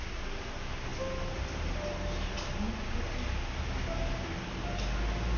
a quiet evening, sounds from the street, something is present. beethoven trio playing in the back.
Berlin, Deutschland, 17 July 2011